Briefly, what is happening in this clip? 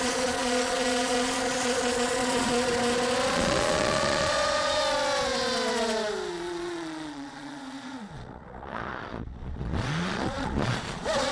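Blackout Mini H quadcopter's electric motors and propellers whining steadily at flight throttle.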